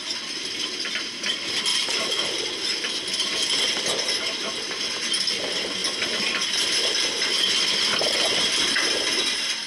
Luttons, UK - Fencing with contact mics ...
Galvanised wire stock fencing in a gale ... two contact mics pushed into the wire elements ... the resulting rattling was wonderful when listening with headphones ...